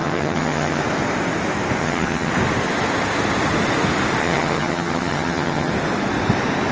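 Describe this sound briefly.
Sea surf breaking and washing over a stony beach: a continuous rush of water that swells and eases gently as the waves come in.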